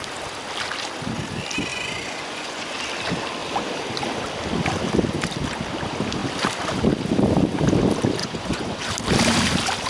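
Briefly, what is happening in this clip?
Choppy sea water sloshing and splashing around a sea kayak, with wind buffeting the microphone.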